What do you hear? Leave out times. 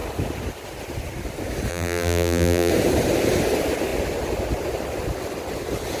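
Surf breaking on a sand beach in a choppy sea.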